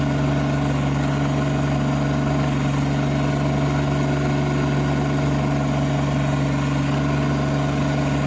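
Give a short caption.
Kubota BX25D sub-compact tractor's three-cylinder diesel engine running steadily at a constant speed while the backhoe is worked.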